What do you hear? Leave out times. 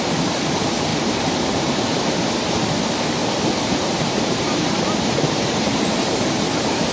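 Steady rushing of a shallow stream flowing over rocks.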